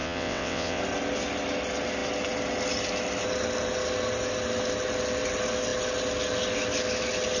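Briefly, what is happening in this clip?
Hafco centre lathe machining a 200 mm high-tensile steel bar: a steady running hum with a constant tone and the hiss of the cut, which changes abruptly several times.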